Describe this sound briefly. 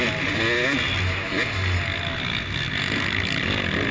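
Yamaha YZ250 two-stroke single-cylinder motocross engine revving hard and dropping off again and again as the throttle is worked and gears change.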